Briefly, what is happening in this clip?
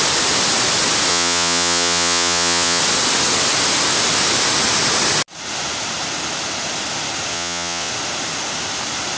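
Steady rush of river water pouring over a low concrete weir.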